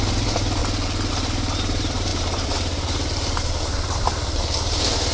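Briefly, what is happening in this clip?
Motorcycle engine running at low speed on a rough dirt road.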